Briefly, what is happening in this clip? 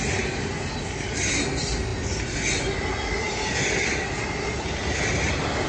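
Intermodal freight train's double-stack well cars and trailer flatcars rolling past at speed close by: the steady, loud noise of steel wheels running on the rails.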